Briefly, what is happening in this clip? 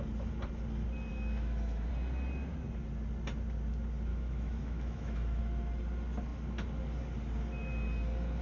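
Kubota SVL90-2 compact track loader's diesel engine running steadily as the machine drives down the slope and back up, with its reverse alarm beeping in spells while it backs up.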